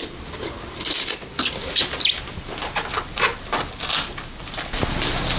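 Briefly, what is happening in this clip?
Irregular rustles and small clicks of hands putting on and fastening a pair of new brown leather shoes, the laces and straps being pulled and the leather handled.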